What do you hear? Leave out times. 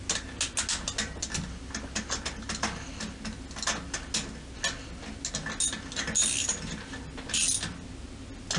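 Ratchet wrench with an extension clicking in irregular runs while turning a spark plug in a Honda D16 engine.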